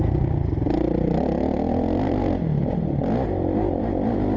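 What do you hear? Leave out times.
Motocross bike engine running hard around a dirt track, its pitch repeatedly rising under throttle and dropping back through shifts and off-throttle moments, with a clattery edge.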